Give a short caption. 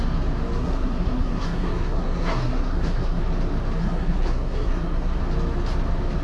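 Steady hum inside the cab of an Echizen Railway MC6001 electric railcar standing at a station, its onboard equipment running.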